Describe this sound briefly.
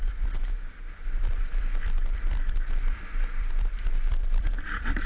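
Mountain bike descending a dirt downhill trail at speed, heard from a helmet camera: tyres rolling and crunching over dirt and loose rock, the bike rattling with many small knocks, and a heavy rumble of wind on the microphone.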